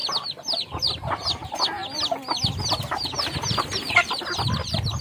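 A flock of native chickens: chicks peeping without pause in quick, high chirps that fall in pitch, several a second, over low clucking from the adult birds.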